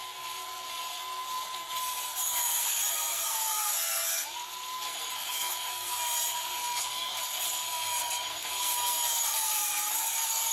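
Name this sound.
grinder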